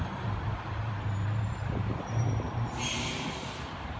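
Street traffic noise with a steady low engine rumble from a passing or idling motor vehicle, and a short hiss about three seconds in.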